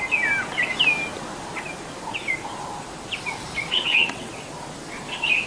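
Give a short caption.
Small birds chirping, many short quick calls one after another over a quiet outdoor background.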